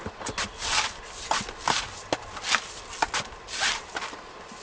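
Green husk of a young coconut being shaved against a fixed upright blade: about five short scraping cuts roughly a second apart, with sharp clicks and knocks between them.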